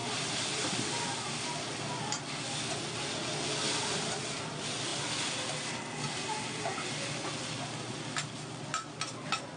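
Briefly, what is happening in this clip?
Fried noodles, cabbage and bean sprouts sizzling on a hot teppanyaki iron griddle as they are turned with metal spatulas, with small scrapes and clicks of the spatulas on the griddle.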